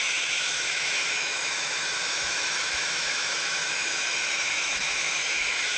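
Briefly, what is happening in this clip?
Airbus A319 jet engines running at idle after startup: a steady hiss with a faint high whine, fading gradually.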